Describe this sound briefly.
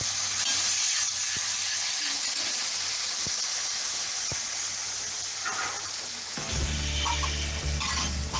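Mustard-greens saag sizzling in hot ghee on an iron tawa while a steel ladle stirs and scrapes it across the pan.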